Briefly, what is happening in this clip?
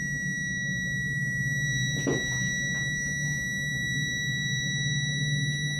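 Buzzer of a 555-timer rain alarm circuit sounding one steady high-pitched tone, set off by water on the rain sensor plate.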